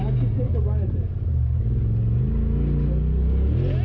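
Side-by-side UTV engine working hard to climb a rock ledge, its low note running under load and the revs rising toward the end. Spectators' voices can be heard over it.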